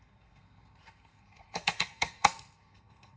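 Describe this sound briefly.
Small toy pieces being handled, giving faint scattered clicks and taps.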